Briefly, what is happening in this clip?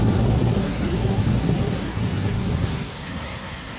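Thunder rumbling.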